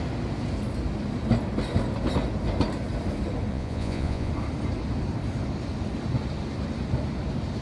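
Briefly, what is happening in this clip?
Lisbon heritage tram rolling along street rails.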